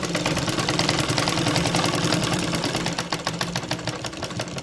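Belt-driven sewing machine stitching at speed, a fast, even clicking rhythm that slows and stops near the end. This is the normal stitching sound of a machine whose bobbin thread is correctly seated in both slots of the bobbin case.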